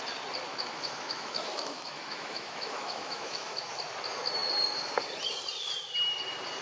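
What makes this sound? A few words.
insect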